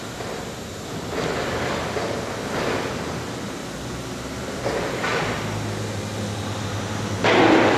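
Factory machinery around a multi-opening plywood hot press: a steady low hum with several rasping, noisy surges, the loudest coming near the end.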